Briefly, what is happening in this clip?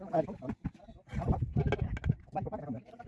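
Bricklaying work: scattered sharp knocks and taps of trowels and hollow ceramic bricks being set in mortar, with indistinct voices.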